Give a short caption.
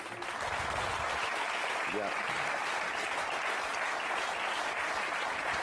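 Studio audience applauding.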